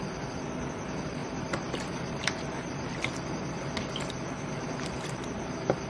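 Light clicks and taps of a plastic bottle and jug being handled and wiped over a plastic basin, scattered through the middle, the sharpest one about five and a half seconds in, over a steady background hiss.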